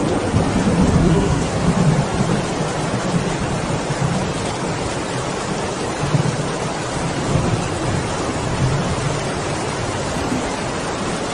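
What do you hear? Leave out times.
Steady heavy rain with thunder rumbling low several times.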